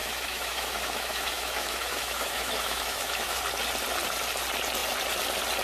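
Sliced smoked duck frying in oil with onion and garlic in a pan: a steady sizzle with fine crackling.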